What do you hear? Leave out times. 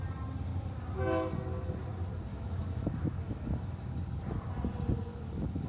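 Diesel train engine rumbling.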